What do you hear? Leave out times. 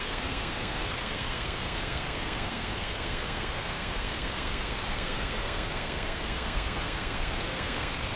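Steady white noise: an even, unchanging hiss.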